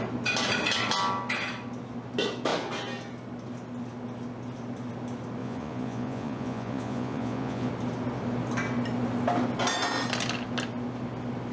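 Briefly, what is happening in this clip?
Metal ladle clinking and scraping against a wok as the stir-fry is tipped out onto a plate.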